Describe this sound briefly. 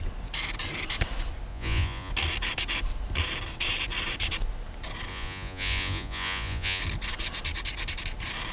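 Colouring on paper: a colouring tool rubbing across the page in quick back-and-forth strokes, in runs broken by brief pauses.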